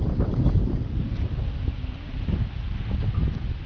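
Wind buffeting the camera microphone, a gusting low rumble that rises and falls.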